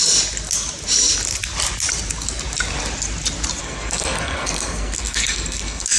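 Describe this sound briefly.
Small monkeys chewing crunchy puffed snack pieces.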